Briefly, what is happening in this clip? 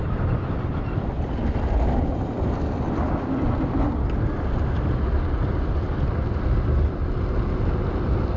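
Loud, steady rush of wind over the camera microphone mixed with the rumble of a drift trike's wheels rolling fast on asphalt during a downhill run.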